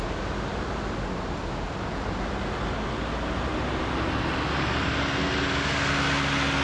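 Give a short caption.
A motor vehicle's engine drawing near on the road.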